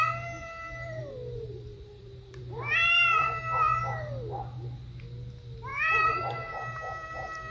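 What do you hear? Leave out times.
Cat caterwauling.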